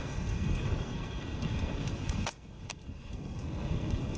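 Wind rumbling on a helmet-mounted camera's microphone with a mountain bike rolling over a dirt trail. Two sharp clicks from the bike about halfway through.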